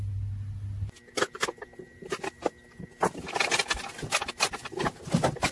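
A low steady hum that cuts off suddenly about half a second in, then irregular clicks, taps and scratchy rustles of a heavy electrical cord and its plastic fittings being handled, with a couple of sharper taps.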